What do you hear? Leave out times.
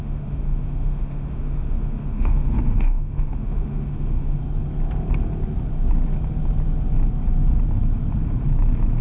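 Ford Focus ST driven hard on a racing circuit, heard from inside the cabin: a steady low engine hum under dense tyre and road rumble.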